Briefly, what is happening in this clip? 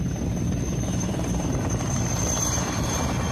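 Sikorsky S-64 Skycrane twin-turbine helicopter flying low overhead: a heavy rotor rumble with a high steady turbine whine.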